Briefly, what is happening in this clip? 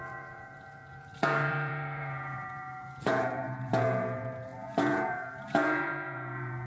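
A round metal plate struck with a handheld beater and left to ring, bell-like with many overtones that slowly fade.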